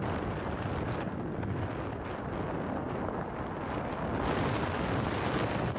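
Wind rushing over a handheld phone's microphone during a downhill ski run, mixed with the hiss of skis on the snow. The rush grows louder about four and a half seconds in.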